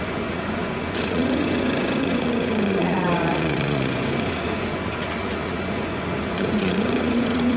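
A woman's first attempts at voicing a week after voice feminization surgery: a soft held tone that slides down in pitch, then a second held tone starting near the end.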